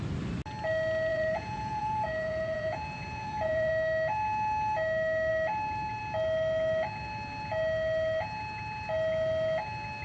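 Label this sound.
crossing alarm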